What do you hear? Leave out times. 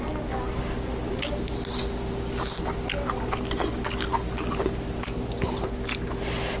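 Close-up mouth sounds of someone chewing fried food, with small crunches and wet clicks at irregular moments.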